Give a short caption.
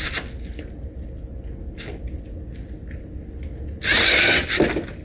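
LEGO Mindstorms NXT servo motors whirring in four short bursts, driving the robot car's wheels and claw gripper.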